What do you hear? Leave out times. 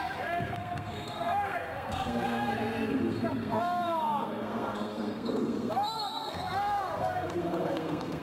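Basketball game sounds: a ball dribbling on the hardwood court and sneakers squeaking in many short chirps as players run and cut, over spectators' shouting and chatter.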